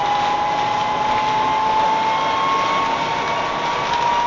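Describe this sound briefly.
1999 Nova Bus RTS-06 transit bus with its Detroit Diesel Series 50 engine and ZF automatic transmission.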